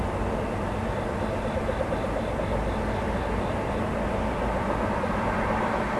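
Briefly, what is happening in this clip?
Steady road traffic: a continuous low rumble of engines and tyres from passing vehicles.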